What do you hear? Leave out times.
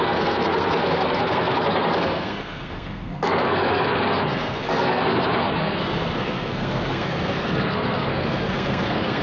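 Long, sustained bursts of rapid machine-gun fire from British Churchill tanks' 7.92 mm Besa machine guns, with a few brief pauses. It is an old archival field recording with a dull top end.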